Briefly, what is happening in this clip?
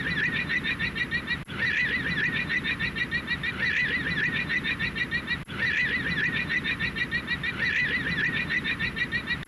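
Llama calling.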